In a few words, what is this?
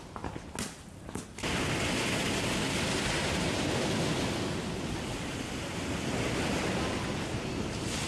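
ocean waves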